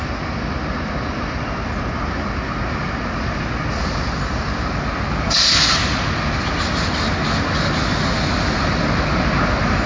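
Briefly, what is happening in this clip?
Diesel locomotive and its train approaching slowly, the engine noise growing steadily louder as it nears.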